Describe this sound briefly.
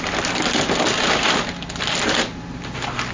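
Clear plastic bags holding plastic model-kit sprues crinkling on and off as they are handled and packed into a cardboard box.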